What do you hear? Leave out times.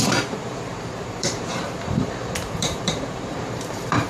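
Metal wire skimmer and cookware clinking and knocking irregularly as blanched bok choy is scooped out of a pot of hot water into a colander.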